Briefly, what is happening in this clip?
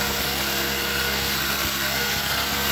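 Handheld electric drill with a masonry bit boring into a tiled wall, drilling the fixing holes for a washbasin.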